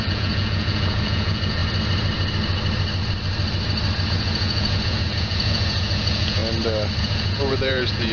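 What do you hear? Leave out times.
Steady low engine drone and road noise of a vehicle being driven along a road.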